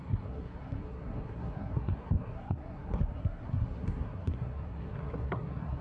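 Scattered sharp clicks and knocks of a scooter's CVT drive belt and rear clutch pulley being handled and fitted by hand into the open transmission case, over a steady low hum.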